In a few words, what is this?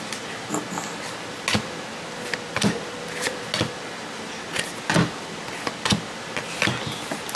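card pack wrapper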